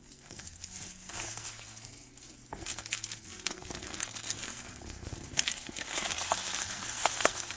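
Crinkling and rustling of something being handled close to the microphone, sparse at first and busier from about the middle, with a few sharper crackles near the end.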